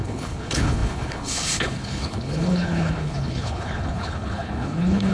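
Stunt scooters on a rubberised court: a few sharp knocks and clacks in the first two seconds, then a low hum that rises and falls twice.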